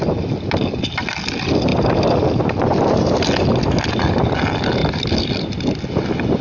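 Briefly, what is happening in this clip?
Inline skate wheels rolling and grinding on rough asphalt, swelling and fading as the skater pushes and turns, with scattered sharp clicks of a hockey stick striking the puck.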